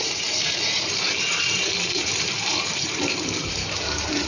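Whole cumin seeds sizzling in hot oil in a frying pan, a steady even hiss: the cumin tempering (jeera phoron) frying.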